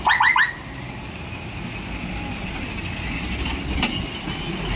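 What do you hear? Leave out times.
Heavy trucks and other traffic driving past on a town street: steady engine and tyre noise that swells as a lorry goes by.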